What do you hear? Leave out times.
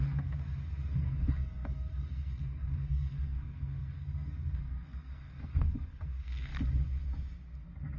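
Boat running through rough chop: a steady low engine drone with hiss, with a few sharp slaps as the hull hits waves.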